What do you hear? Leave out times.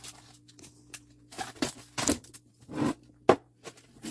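Snack packages and containers being handled and set down on a pantry shelf: crinkling plastic bags, scrapes and light knocks, in irregular bursts over a steady low hum.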